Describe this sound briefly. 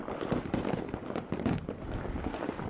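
Fireworks going off in a dense, continuous barrage of rapid bangs and crackles that overlap without pause.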